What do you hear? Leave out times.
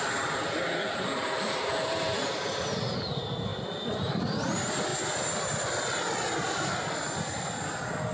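Electric ducted fan of an FMS F-16 RC jet whining in flight.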